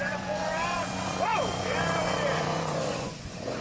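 Motorboat engines droning steadily as racing boats speed by on the river, with people's voices and a loud shout over the drone about one and a half seconds in; near the end the engine tone drops.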